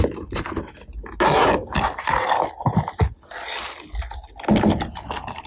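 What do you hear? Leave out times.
Hands squeezing and handling a foam squishy toy: irregular crinkling, crunching and scraping.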